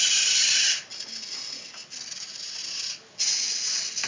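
Toy robot's motors whirring as it moves its arm: a loud high whir for about the first second, quieter mechanical noise after it, then another whir near the end.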